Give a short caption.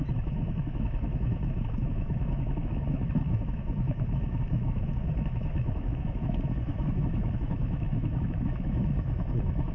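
Steady low underwater rumble picked up by a submerged camera.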